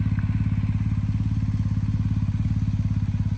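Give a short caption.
BMW R1250 GS 1254 cc boxer twin through the stock muffler with the exhaust valve open and the catalytic converter removed from the headers.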